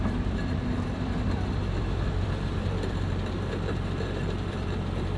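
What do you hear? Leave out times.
Heavy vehicle engine running steadily: an even low drone with no change in pitch or level.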